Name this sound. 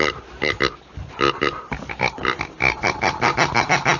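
squeaky toy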